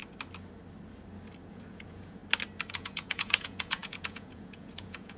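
Computer keyboard being typed on: a few keystrokes, a pause of about two seconds, then a quick run of keys, over a steady low hum.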